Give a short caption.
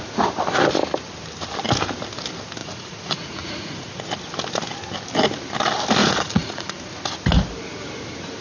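Loose stones and soil being scraped and pried out from under a stone foundation by gloved hands and a small hand tool, with gritty scraping and rattling of falling rubble.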